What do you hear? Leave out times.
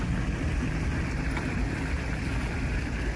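Steady outdoor background noise: a low rumble with an even hiss above it, and no distinct event standing out.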